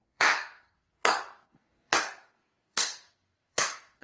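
One person clapping slowly with bare hands: five single claps, evenly spaced a little under a second apart.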